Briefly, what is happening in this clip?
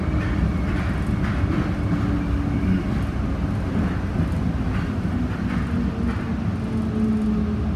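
An airport automated people mover tram running along its concrete guideway, heard from inside the car: a steady rumble with a motor whine and some rattles.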